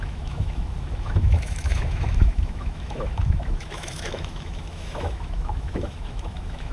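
Wind buffeting the microphone in a steady low rumble, with small waves lapping against the hull of a bass boat.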